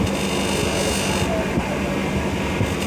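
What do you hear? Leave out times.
Electric bench grinder running with a steady hum while a steel scissor blade is pressed against its abrasive wheel. A high grinding hiss comes and goes several times as the blade touches the wheel and is lifted off.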